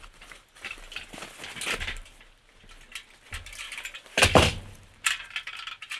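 Steel mesh side panels of a utility cart being lifted out of the box, with the plastic foam wrapping rustling and crinkling and the metal clinking. About four seconds in comes one loud clank of metal, followed by a few smaller knocks.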